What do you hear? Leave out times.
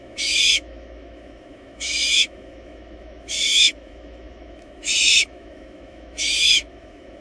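Barn owl nestling's hissing begging call, the 'snore'.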